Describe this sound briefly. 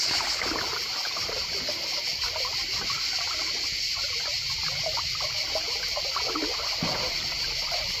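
Shallow river water trickling and flowing steadily, with light, irregular splashing from a diver swimming and wading through it.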